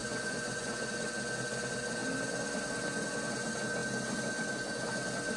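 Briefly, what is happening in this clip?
Electric pottery wheel running at speed with a steady hum and whine, while a loop trimming tool shaves leather-hard clay from the foot of a plate.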